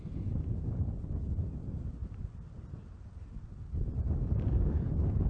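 Wind buffeting the microphone: a low, noisy rumble that grows louder about three and a half seconds in.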